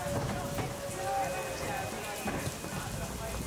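Steady rain hiss with a low rumble, with a few short distant shouts over it.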